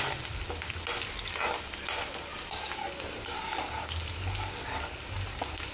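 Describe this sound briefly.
Steel spoon scraping and knocking against a metal kadai as diced onions and green chillies are stirred while frying in oil.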